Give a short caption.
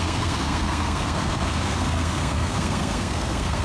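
Steady outdoor city ambience: an even low rumble and hiss with no distinct events.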